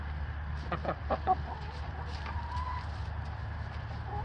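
Domestic hens clucking: a few short clucks about a second in and a longer call rising in pitch near the end, over a steady low rumble.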